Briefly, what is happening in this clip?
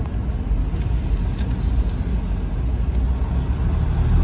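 Car cabin noise in slow stop-and-go traffic: a steady low rumble of the car's engine and tyres, heard from inside the car.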